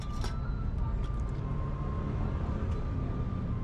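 Street traffic rumbling steadily, with a few sharp clicks or taps near the start.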